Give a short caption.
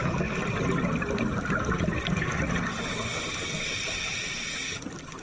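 Scuba breathing heard underwater.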